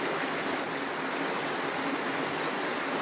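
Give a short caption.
Steady outdoor rushing noise, even and unbroken, with no bird calls.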